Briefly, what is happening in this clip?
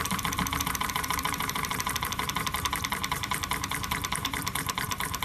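Small brass single-cylinder model steam engine running.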